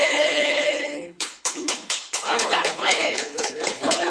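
A group of women singing together, holding a last chord that breaks off about a second in. It is followed by clapping and lively talk.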